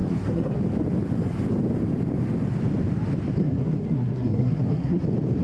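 Loud wind buffeting the microphone, a steady low rumble, over the wash of surf breaking on a sandy beach.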